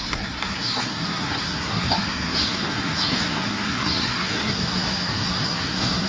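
Rainforest ambience: a high, steady piping note with five short falling calls over it, against a soft, even hiss.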